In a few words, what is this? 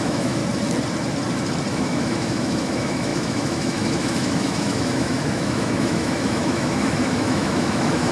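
diesel locomotive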